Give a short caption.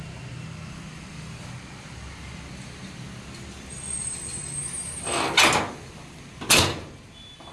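Steel butterfly hood panels of an old Premier Fargo mini bus being shut.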